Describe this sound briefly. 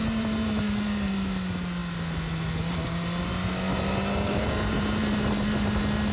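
BMW S1000RR inline-four engine running at a fairly steady speed, its pitch drifting gently up and down, with a steady rush of wind noise.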